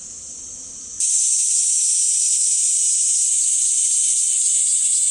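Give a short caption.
Loud chorus of insects: a dense, high-pitched trill pulsing rapidly.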